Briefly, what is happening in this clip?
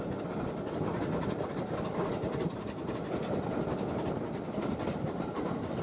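Steam-hauled passenger train running at speed, heard from an open carriage window: a steady rumble of wheels on the rails with the clatter of the coaches.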